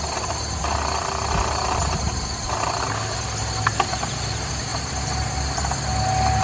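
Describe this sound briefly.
Insect chorus: a steady high-pitched trilling of several insects over a low rumble.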